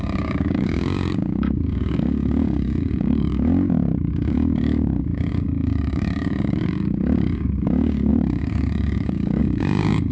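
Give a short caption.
Yamaha Raptor 700 ATV's single-cylinder engine running under changing throttle, its pitch rising and falling, with rattling and scraping as the quad rides through brush.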